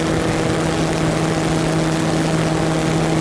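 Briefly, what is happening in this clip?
Onboard sound of an RC model glider's motor and propeller running at a steady pitch, over a constant rush of air.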